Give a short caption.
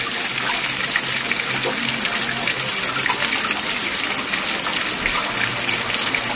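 Steady rush of flowing water.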